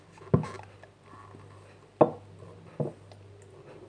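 Three light knocks and clicks from a plastic thermos jug being handled as tea is poured from it into a ceramic mug.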